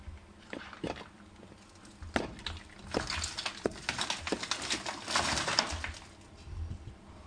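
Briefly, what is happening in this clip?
Hammer blows on a crumbling cave ceiling, knocking loose plaster and rock that falls as rubble, in an irregular run of strikes with stretches of rattling debris. The loose material is being chipped away to get back to solid rock.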